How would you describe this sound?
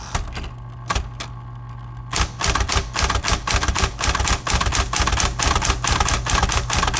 Sound effects > Other mechanisms, engines, machines
COMType Sears Electric Twelve, Repetitive Patterns ShaneVincent MKH416 20250519
Repetitive 3-stroke patterns on a Sears Electric Twelve typewriter. Microphone: Sennheiser MKH-416 Microphone Configuration: Mono Recording Device: Zoom H8 Handy Recorder